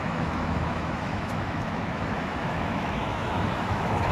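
Steady hum of city road traffic, cars passing on a busy multi-lane road, with some wind on the microphone.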